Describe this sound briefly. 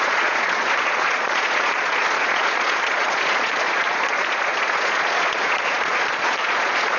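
Concert audience applauding steadily after a choral performance.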